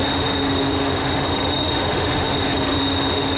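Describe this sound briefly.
A stationary train idling.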